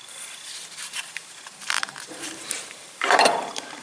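Handling noise from a small plastic action camera, the Sony HDR-AS200V, turned in the fingers with faint clicks and rustles, then a short cluster of knocks about three seconds in as it is set down on a shelf.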